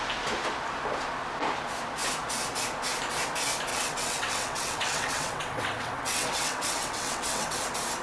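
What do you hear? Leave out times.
Aerosol can of filler primer spraying onto bare metal in quick, repeated short bursts, with a few pauses between runs.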